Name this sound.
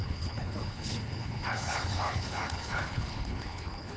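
dog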